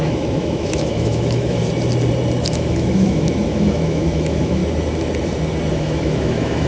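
Steady low motor rumble with a hum that shifts a little in pitch, and a few faint clicks.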